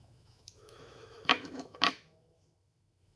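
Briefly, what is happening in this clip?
A small smoking pipe and lighter being handled and set down on a hard surface.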